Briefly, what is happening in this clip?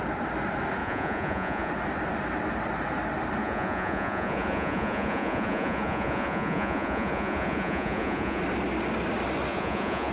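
Tractor-driven maize sheller running steadily under load as corn cobs are fed into its hopper, over the Belarus MTZ-50 tractor's diesel engine driving it. It makes a loud, continuous mechanical din.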